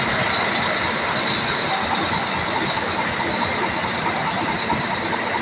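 Steady mechanical hum and hiss of idling buses, with a constant high whine running through it. It cuts off abruptly near the end.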